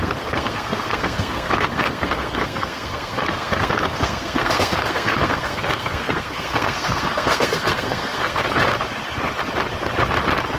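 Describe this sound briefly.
Train in motion, heard from aboard: a steady rushing noise of wheels and air, with frequent irregular clicks and clatters from the wheels on the track.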